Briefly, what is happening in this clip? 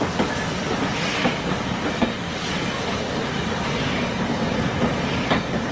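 Steam-hauled train of coaches rolling past close by as it pulls away, the wheels clicking irregularly over the rail joints under a steady rumble of the train.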